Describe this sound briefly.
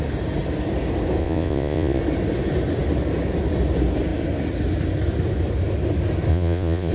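Freight cars of a Norfolk Southern train rolling past at close range.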